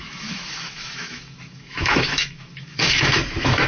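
Handling noise of a telescope packed in bubble wrap in a wooden box. A few sharp knocks come about two seconds in, then a quick run of crackling clicks as the plastic wrap and parts are moved.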